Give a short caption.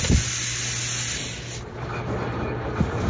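Towels being handled and folded: a few soft thumps and rustles of cloth over a steady low hum and hiss.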